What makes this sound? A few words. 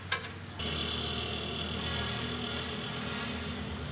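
engine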